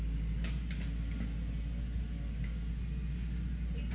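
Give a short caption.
An engine idling steadily with a low rumble, with a few faint clicks and creaks scattered over it.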